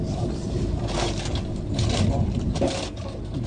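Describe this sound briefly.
Eurostar high-speed train rolling, heard inside the carriage: a steady low rumble with a faint steady whine at times and occasional sharp clicks, under indistinct passenger chatter.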